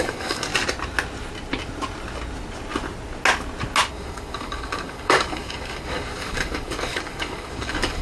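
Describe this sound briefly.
Plastic disc cases being handled: light rustling and small clicks.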